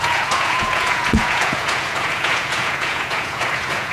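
Audience applauding steadily in a hall, with one loud thump a little over a second in.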